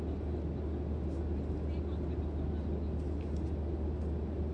9F22CF28+CP - 737-800 cabin ambience
Somewhere over the English Channel sitting in seat 27F LGW to JSI